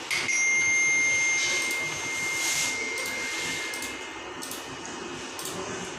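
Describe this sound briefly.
Computer mouse clicking while working the recorder's on-screen menu and keyboard.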